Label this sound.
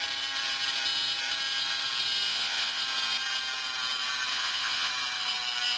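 rotary tool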